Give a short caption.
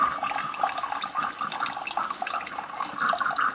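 Mr. Coffee Pod + 10 Cup combo brewer dispensing a thin stream of water from its single-serve spout into a glass mug during a cleansing brew with no pod in, a steady splashing trickle into the water already in the mug.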